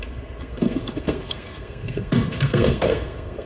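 Hard plastic clicks and knocks as the body of a Philips PowerCyclone 5 bagless vacuum cleaner is handled: a few taps about a second in, then a louder cluster of knocks between two and three seconds in.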